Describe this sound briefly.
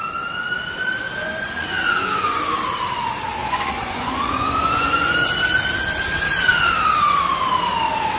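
Emergency-vehicle siren wailing: a slow, repeated rise and fall in pitch, growing louder.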